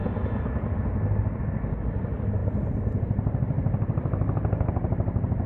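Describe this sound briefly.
Agusta-Bell AB 212 military helicopters, the fast steady chop of their two-bladed main rotors.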